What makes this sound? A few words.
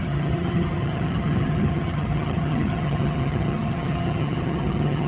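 tractor engine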